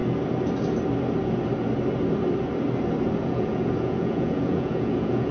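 Portable propane shop heater running with a steady, loud noise and a low hum, with a few faint clicks of hand work on the carburetor cables about a second in.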